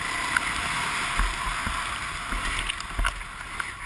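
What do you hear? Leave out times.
Dirt bike's engine heard from the rider's helmet camera, revving up and dropping off again and again as the bike accelerates and slows around a motocross track, blended with wind rushing over the microphone.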